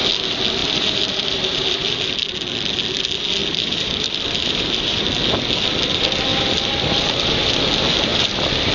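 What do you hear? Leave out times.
Steady rush of wind over the microphone and tyre roar on tarmac from a KTM Tombstone mountain bike descending at high speed.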